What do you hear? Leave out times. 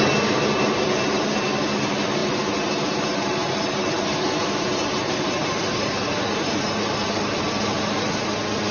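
Wood-Mizer band sawmill running steadily, its band blade cutting through a pine log.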